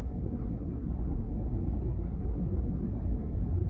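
Steady low rumble of a parked vehicle's engine idling, heard from inside the cab.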